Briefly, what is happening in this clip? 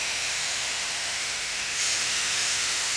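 Jet of water from a hose spraying through the aluminium fins of an air-conditioner condenser coil, a steady hiss, rinsing off foaming coil cleaner.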